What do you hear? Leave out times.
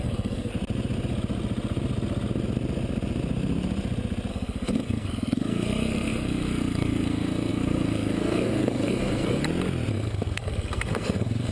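KTM trail bike engine running hard over rough ground, its pitch rising and falling as the rider works the throttle and gears.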